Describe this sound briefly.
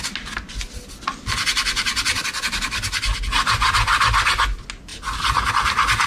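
Masking tape pulled off the roll and torn into strips, and a sponge paint roller rolling acrylic paint across a wooden panel.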